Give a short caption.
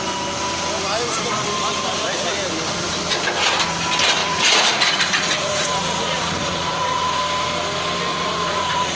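Hydraulic excavator demolishing a concrete-and-brick house: the engine runs steadily while the bucket breaks and knocks down masonry.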